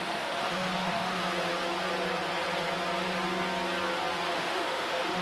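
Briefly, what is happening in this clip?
DJI Phantom quadcopter hovering, its propellers giving a steady multi-tone whine.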